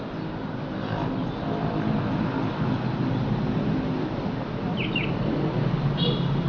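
Outdoor background noise with a steady low hum, like a distant engine, and two brief high chirps about four and a half and five and a half seconds in.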